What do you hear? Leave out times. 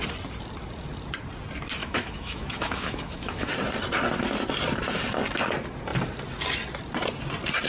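Plastic card sleeves and binder pocket pages crinkling and rustling as photocards are slid in, with irregular light clicks and taps.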